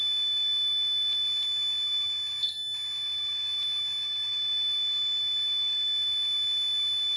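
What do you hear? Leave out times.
Battery-powered piezo buzzer of a homemade fire alarm sounding one continuous high-pitched tone.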